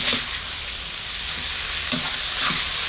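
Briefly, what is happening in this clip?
Rice vermicelli with water mimosa sizzling in a steel wok as a metal spatula stir-fries it: a steady high hiss with a few sharp clicks of the spatula striking and scraping the wok.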